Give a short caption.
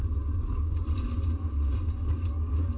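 Subaru Impreza rally car's flat-four engine heard from inside the cabin: a loud, heavy rumble whose pitch rises several times as the car accelerates.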